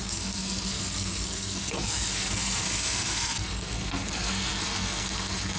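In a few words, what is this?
frying food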